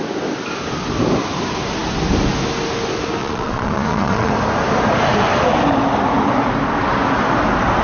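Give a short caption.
Road traffic on the street, with cars driving past in a steady rush of tyre and engine noise.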